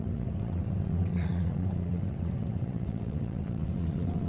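Steady low engine hum from a parked box truck running, mixed with wind rumbling on the microphone.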